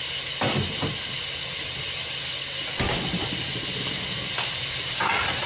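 Ground beef frying in an oiled pan, a steady sizzle, with a few sharp knocks and clunks over it, the loudest about two and a half seconds in.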